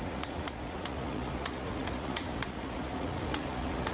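Handwriting: short scratchy strokes and light taps of a pen or marker, over a steady low hum.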